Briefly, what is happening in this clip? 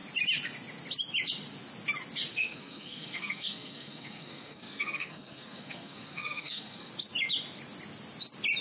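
Insects trilling as one steady high whine, with many short, quick bird chirps scattered over it.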